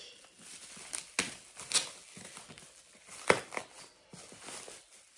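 A package being opened by hand: packaging rustling and crinkling as it is torn, with several sharp snaps, the loudest about three and a half seconds in.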